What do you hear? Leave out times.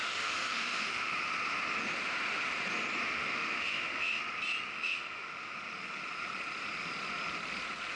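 Motorcycle riding at speed.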